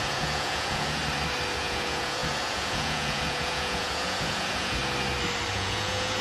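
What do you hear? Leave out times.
Electric power tool running steadily with an abrasive disc working the steel blade and brass handle of an old cutter: an even motor whir with a constant hum and a hiss of grinding.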